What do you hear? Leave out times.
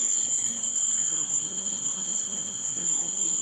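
Night insects chirring in a continuous, high-pitched chorus at two pitches.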